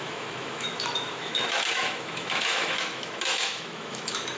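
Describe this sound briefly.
Ice cubes dropped one at a time into glasses of juice, giving a dozen or so sharp clinks against the glass at uneven intervals.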